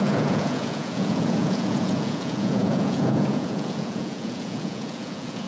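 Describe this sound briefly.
Heavy rain hissing steadily in a thunderstorm.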